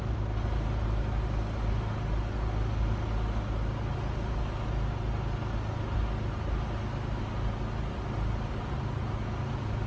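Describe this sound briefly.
Engine idling steadily, a low drone that does not change.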